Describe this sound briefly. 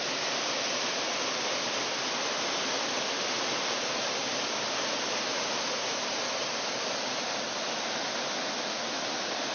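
A fast rocky stream cascading over boulders: a steady, even rush of white water.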